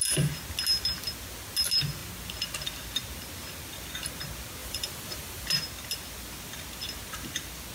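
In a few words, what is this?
bolts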